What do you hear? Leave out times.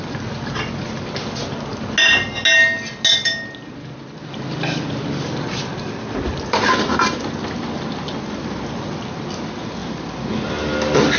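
Metal ladle scraping and clinking against an aluminium cooking pot while thick potato-and-mince curry is ladled out, with a few sharp ringing clinks.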